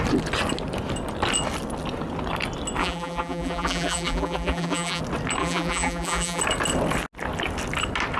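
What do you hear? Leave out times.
Close-up eating sounds: wet chewing and mouth clicks as rice and chicken are eaten by hand, mixed with the clinking and jangling of heavy metal bracelets and rings moving with the hand.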